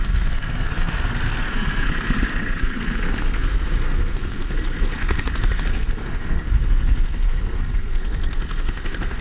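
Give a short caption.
Two-wheel walking tractor's single-cylinder diesel engine running under load with a rapid, steady chugging knock, pulling a trailer loaded with sacks of rice over rough ground. Loud throughout.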